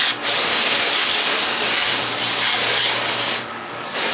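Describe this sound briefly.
Garden hose spray nozzle jetting water onto a muddy RC crawler's chassis and tyres and the concrete beneath.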